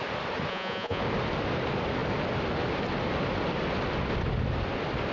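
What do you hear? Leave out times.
River water rushing over rocks, a steady hiss.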